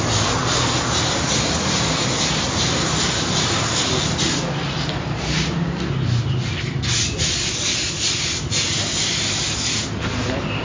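A steady spraying hiss, broken off briefly several times partway through.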